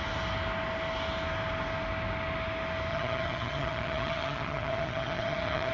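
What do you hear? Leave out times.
Jet airliner's engines running steadily.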